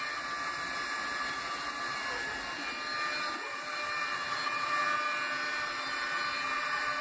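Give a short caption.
2007 Haas SL-30 CNC lathe running with its chuck spinning free. It makes a steady machine whine, several held pitches over a noise.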